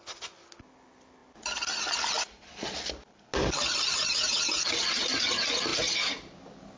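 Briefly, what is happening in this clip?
A run of kitchen prep sounds: a knife cutting through a lemon on a wooden board, an egg knocked against a stainless steel pot, and many clinks and knocks of utensils on the pot.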